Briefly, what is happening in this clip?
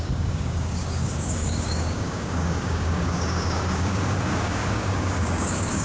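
Outdoor ambience.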